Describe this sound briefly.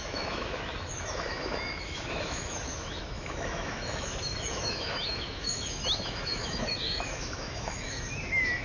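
Many small birds chirping and calling over the steady rush of a shallow, stony river.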